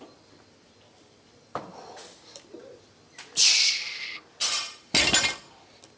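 Barbell loaded with bumper plates being deadlifted and set back down on a wooden lifting platform: a knock, metallic clanking bursts, then a heavy thud about five seconds in as the weight lands.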